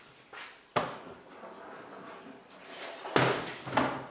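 Bread dough being slapped and pressed down by hand on a steel work table: a sharp slap about a second in, then a louder run of slaps and thumps a little after three seconds.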